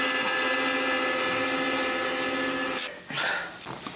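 A struck piece of a drum kit ringing out with a steady pitched tone and overtones, fading slowly, then cut off abruptly about three seconds in.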